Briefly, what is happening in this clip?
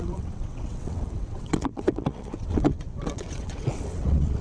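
Wind rumbling on the microphone over water sloshing against an inflatable boat's hull.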